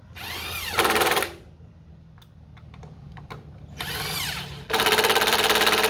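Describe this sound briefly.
DeWalt cordless driver running screws into a wooden planter box in two bursts.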